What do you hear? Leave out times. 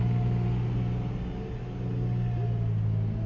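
Thwaites Mach 201 one-tonne mini dumper's diesel engine running as the machine is driven, revving up and easing back several times.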